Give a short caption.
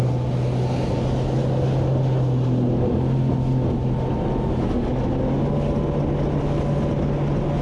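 Bass boat outboard motor running under way.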